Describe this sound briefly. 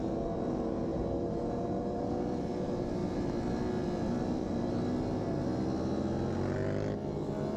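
Kawasaki Z125 Pro's small single-cylinder engine running under throttle on the move.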